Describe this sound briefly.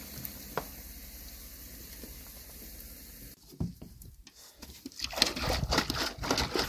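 A low, steady rumble.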